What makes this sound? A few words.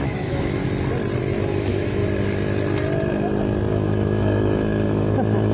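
vehicle engine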